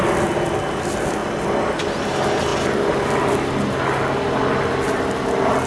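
Street traffic: a motor vehicle's engine running steadily over outdoor street noise.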